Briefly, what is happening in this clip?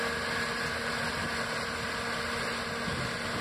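Massey Ferguson 205 sugar cane harvester running steadily as it cuts cane: a constant engine drone with a held whine.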